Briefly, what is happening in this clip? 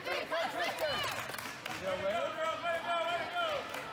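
A group of girls shouting a team cheer together, many high voices overlapping.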